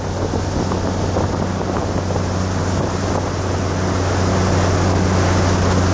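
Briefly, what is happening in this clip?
Volvo Penta D9-575 inboard diesel driving a boat at speed.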